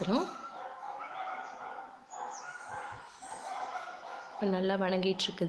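A dog making long, drawn-out calls whose pitch holds and then slides up and down: one call trails off at the start and another begins near the end.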